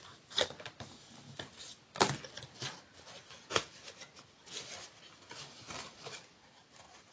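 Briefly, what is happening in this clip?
Black cardstock being folded along its scored lines and handled: scattered light clicks and taps with a few longer rustling swishes of stiff card.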